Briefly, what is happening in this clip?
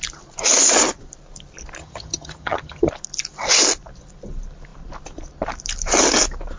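Close-miked eating: a steady run of small wet chewing and mouth clicks as noodles and braised seafood are eaten, with several louder, longer bites and slurps spread through.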